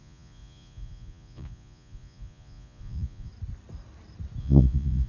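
Insects trilling in one steady high unbroken tone, with faint regular chirps about twice a second, which cuts off suddenly near the end. Low rumbling builds underneath, with two knocks near the end.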